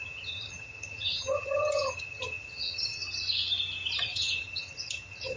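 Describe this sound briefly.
Wild birds at a feeder.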